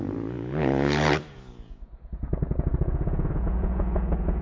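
Motocross dirt bike engine revving up sharply about a second in, then cutting off suddenly; after a short lull the engine runs on with a fast, even pulse.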